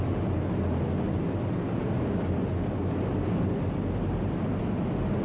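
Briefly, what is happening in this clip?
Loud, steady machinery noise of a large container ship's engine spaces at full sea speed.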